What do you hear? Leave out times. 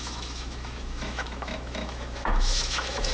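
Old torque converter being wiggled and worked off an automatic transmission's input shaft by hand: metal clunks and rubbing.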